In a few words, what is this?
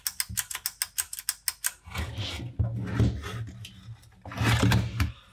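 contact cleaner spray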